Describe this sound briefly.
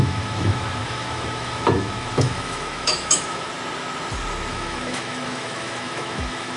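Metal knocks and clanks of an engine block being set up on a resurfacing machine, over a steady machine hum.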